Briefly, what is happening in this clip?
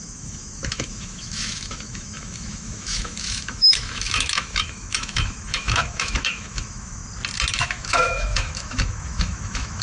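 24-inch Echo trials bike being hopped on its rear wheel: irregular clicks, rattles and knocks of the bike's drivetrain and hardware with each hop and landing.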